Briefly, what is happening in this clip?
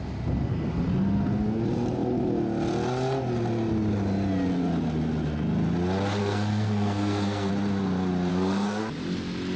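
Offroad rally 4x4 engines revving hard, the pitch climbing and falling again and again as the drivers accelerate and shift, with abrupt switches from one car to another.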